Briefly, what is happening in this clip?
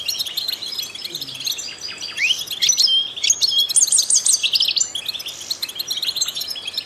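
European goldfinch singing: a fast, continuous run of high twittering chirps and short trills.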